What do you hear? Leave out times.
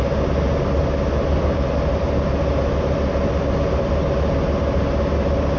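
Cabin sound of a New Flyer Xcelsior XD60 articulated diesel bus under way: a steady low drivetrain drone with a steady hum.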